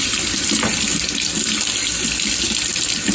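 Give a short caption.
Kitchen tap running into a stainless steel sink, the stream splashing over the coffee grinder's top burr carrier and the hands rinsing it: a steady rush of water.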